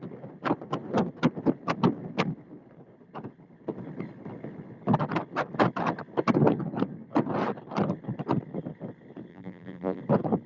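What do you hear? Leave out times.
A fishing boat under way at sea.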